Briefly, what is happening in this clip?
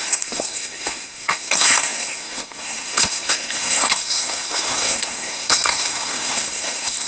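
A metal shovel scraping up loose soil and stones and dumping them back into a hole, backfilling it, with a few sharp clinks as the blade strikes stones.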